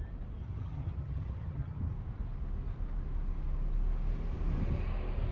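Street traffic: a motor vehicle running close by with a low rumble, getting louder in the second half as it passes.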